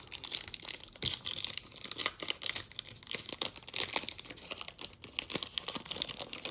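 Foil-wrapped trading-card pack being torn open and its wrapper crinkled, a dense, irregular run of crackles and rips.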